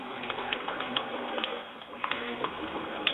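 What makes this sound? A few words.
stirring utensil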